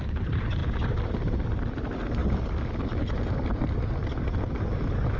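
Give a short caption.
Steady rushing noise of wind buffeting a bike-mounted camera's microphone, mixed with a Santa Cruz Bronson mountain bike's tyres rolling over loose, rocky trail on a fast descent.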